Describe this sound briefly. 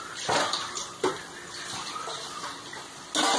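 Dishes and cutlery clinking.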